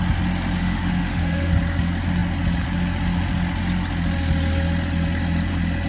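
Mini excavator's diesel engine running steadily, a low hum with a regular throb.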